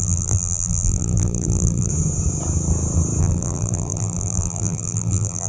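Steady high-pitched chorus of insects droning without a break, with a low, uneven rumble underneath.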